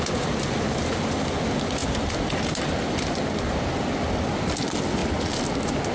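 Steady rushing of river water, with a few sharp clicks scattered through it, the loudest a little under three seconds in.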